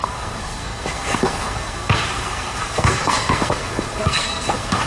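Basketball bouncing on a hard outdoor court: scattered single thuds, then a quick run of about four dribbles about three seconds in.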